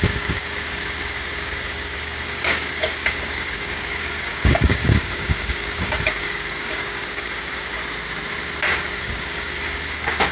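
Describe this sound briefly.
Hands working inside a Riso duplicator's drum mechanism make sharp, scattered clicks and knocks of plastic and metal parts being fitted, about five of them. Between them come a few duller clusters of bumping and rustling, over a steady hiss.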